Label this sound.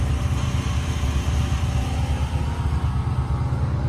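generator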